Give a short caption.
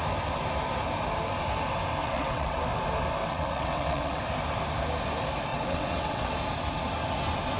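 Electric air blower running steadily, pumping air through a hose into an inflatable water walking ball.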